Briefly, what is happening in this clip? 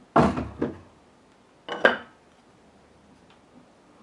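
A cordless power driver spins bolts into an engine's cylinder head.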